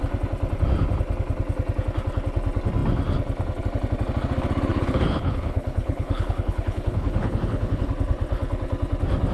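Kawasaki KLR 650's single-cylinder four-stroke engine running steadily as the motorcycle is ridden slowly, an even beat of firing pulses.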